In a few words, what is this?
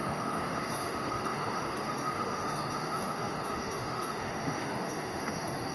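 insects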